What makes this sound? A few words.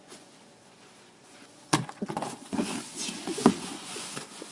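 cardboard box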